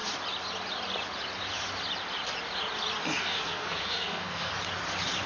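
Honeybee colony humming steadily in an opened hive, with a light crinkling rustle of the plastic cover sheet under gloved hands.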